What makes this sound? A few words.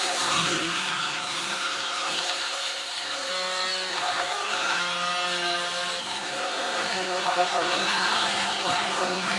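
model aircraft engine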